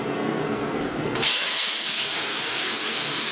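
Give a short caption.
Plasma cutter cutting through metal plate.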